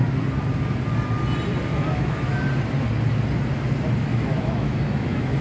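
Steady drone of dense city traffic on a busy multi-lane road below: car and motorbike engines and tyres blending into a low, even rumble.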